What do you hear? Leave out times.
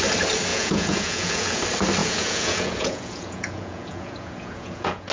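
Tap water running into a metal pot in a sink.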